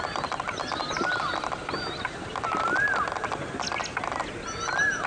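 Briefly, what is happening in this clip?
Indian peafowl (peacock) shivering its fanned train in display, a rattle of rapid clicks in several short bursts. Other birds whistle arched notes over the rattle.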